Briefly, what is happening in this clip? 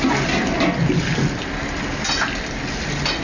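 Liquid sloshing in a large fire-heated vat as aluminium pressure-cooker bodies are moved about in it, with scattered light metal knocks.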